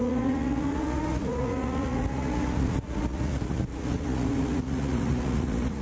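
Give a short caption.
Honda CB1000R's inline-four engine pulling hard.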